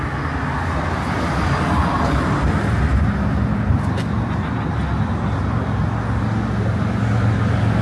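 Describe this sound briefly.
City street traffic: a motor vehicle's engine running nearby, growing gradually louder.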